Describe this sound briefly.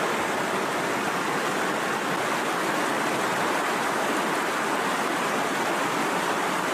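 Mountain river rapids rushing: whitewater pouring steadily over rocks, an even, unbroken noise of flowing water.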